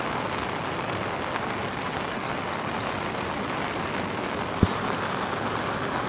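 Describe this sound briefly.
Steady hiss of heavy rain falling on a river surface.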